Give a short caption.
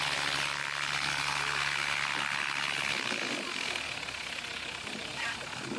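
Single-engine light aircraft piston engines and propellers.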